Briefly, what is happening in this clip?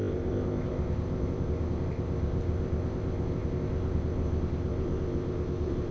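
Cummins QSL9 inline-six marine diesel running steadily at low idle, about 700 rpm on its low-speed governor.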